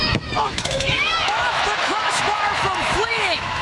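Soccer match broadcast sound: a commentator's brief "oh", then voices in the background, with a few sharp knocks in the first half-second.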